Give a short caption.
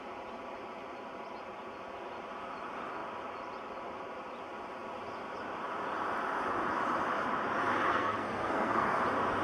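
Road traffic passing.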